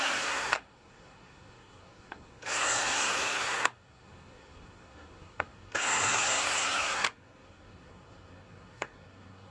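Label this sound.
drill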